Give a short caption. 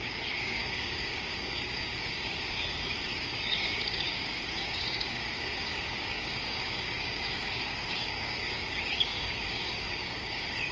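Outdoor natural ambience by a river: a steady high-pitched insect drone with scattered bird chirps and calls throughout.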